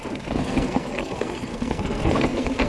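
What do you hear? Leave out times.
Mountain bike ridden fast down a downhill trail: tyres running over dirt and rocks, with the chain and bike rattling and clattering over the bumps.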